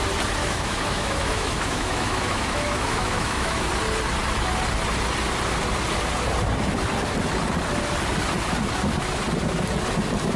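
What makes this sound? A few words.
rain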